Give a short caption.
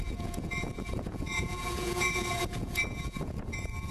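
Amtrak diesel locomotive pulling into the station, its engine a low steady rumble.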